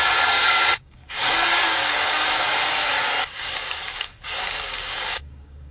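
Cordless drill boring holes into a carved wooden lure body: the motor whines steadily in two long runs with a short stop between, the pitch sagging slightly under load near the end of the second. Then come two shorter, quieter runs, and it stops a little after five seconds in.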